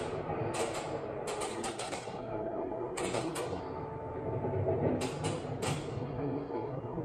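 Bursts of rapid loud clicking from a surge protector, in irregular clusters timed with the flashes of a lightning simulator. The owner takes the clicking for a sign that the surge protector is about to fail.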